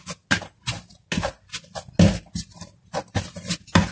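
A hand kneading soft yeast bread dough in a plastic bowl: a run of short, irregular squelches and slaps, with a louder thump about two seconds in and another near the end.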